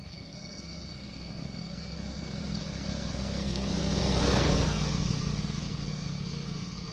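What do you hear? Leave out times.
A motor vehicle passes by.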